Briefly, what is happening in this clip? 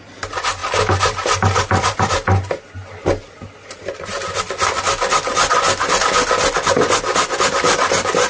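A carrot being grated on a handheld grater.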